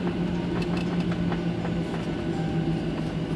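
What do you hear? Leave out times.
Cabin sound of a taxiing Boeing 737-800: its CFM56-7B turbofan engines humming steadily at taxi thrust.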